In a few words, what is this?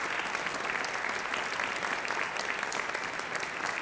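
applause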